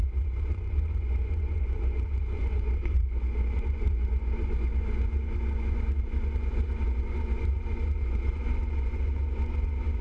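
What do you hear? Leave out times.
Motorcycle cruising steadily at highway speed, its engine giving a constant hum under a heavy rumble of wind on the microphone.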